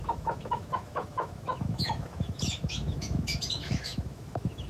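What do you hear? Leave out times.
Broody hen clucking softly while her young chicks peep as they feed.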